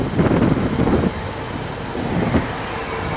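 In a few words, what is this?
background noise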